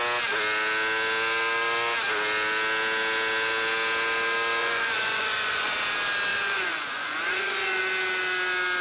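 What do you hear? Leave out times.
2008 Suzuki GSX-R750's inline-four engine revving hard, with wind rush over the microphone.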